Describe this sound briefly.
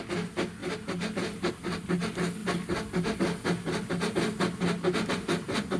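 Narrow-gauge passenger carriages rolling past on the rails.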